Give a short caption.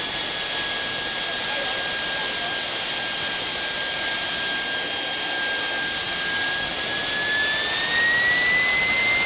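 JetJoe 1400 turbine engine running with a steady whine.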